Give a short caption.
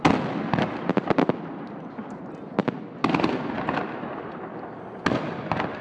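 Aerial fireworks bursting overhead: loud single bangs and quick runs of sharp reports in several volleys, over a continuous rumble of echoing explosions between them.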